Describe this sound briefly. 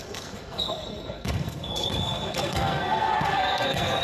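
A volleyball thudding on a hardwood sports-hall floor, a series of short low thuds, with brief sneaker squeaks and players' voices echoing in the large hall.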